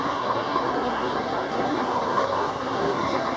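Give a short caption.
Airbus A320's CFM56 jet engines on landing approach and touchdown: a steady, loud rumble with a faint whine, heard through heavy rain.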